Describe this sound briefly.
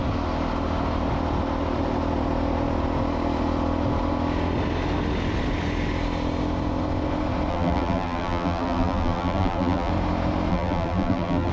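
Motorcycle engine running steadily on the move, its hum held at a fairly even pitch over a steady rushing noise.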